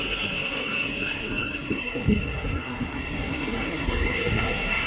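A Thameslink Class 700 electric multiple unit pulling out of the platform: a low rumble with a steady high whine, growing louder near the end.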